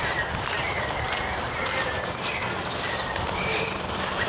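Insects trilling in the surrounding vegetation: a steady high-pitched buzz.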